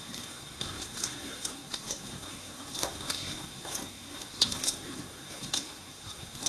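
Water dripping inside a bathroom ventilation duct from a hidden leak: faint, irregular sharp ticks and clicks, several a second.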